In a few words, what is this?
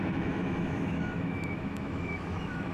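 ambient noise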